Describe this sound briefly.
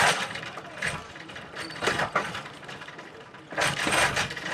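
A slow train running on jointed track: irregular, sharp clacks and knocks of the wheels passing over rail joints, over a low rolling rumble.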